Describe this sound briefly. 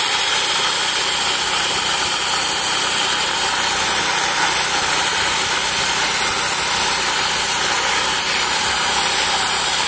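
Dry ice blasting gun firing a steady jet of compressed air and dry ice pellets against the steel rim of a wire wheel: a loud, even hiss.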